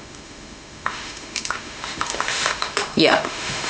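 Small wet clicks and smacks of lips being worked with lip gloss. They start about a second in and come faster and louder toward the end.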